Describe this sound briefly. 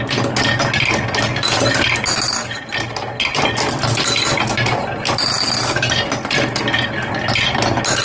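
Marbles clattering along a wooden marble run and circling in a wooden bowl tray, a dense run of clicks and clacks of the balls against the wood and against each other.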